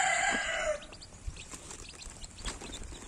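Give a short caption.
Chickens.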